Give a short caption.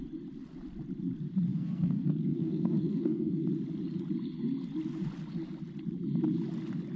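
Low, muffled underwater rumble picked up by a submerged camera, with scattered faint ticks and clicks.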